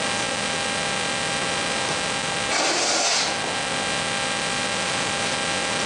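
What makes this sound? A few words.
room tone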